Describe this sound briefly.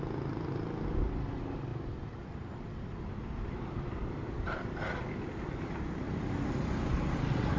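Street traffic: motor vehicles passing close by one after another, each rising and fading.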